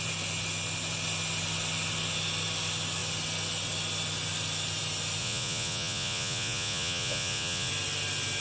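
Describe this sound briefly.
Angle grinder with a thin cutoff wheel running steadily while cutting through a plastic wall switch plate.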